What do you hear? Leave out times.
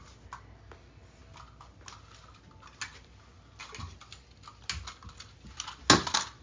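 Small hard plastic clicks and clatter from a toddler handling a plastic toy vehicle.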